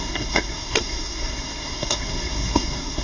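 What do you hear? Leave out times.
Scattered light clicks and taps of plastic armrest trim being handled and fitted into a car's centre console.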